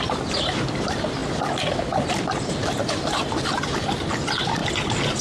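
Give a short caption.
Two golden retrievers licking and chewing shaved ice off a glass tabletop.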